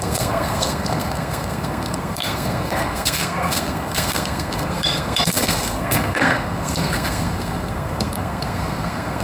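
Small clicks and scrapes of handling the opened angle grinder's wiring, as crimped spade terminals are worked off the old switch and pushed onto a replacement switch. A louder cluster of sharp clicks comes about halfway through.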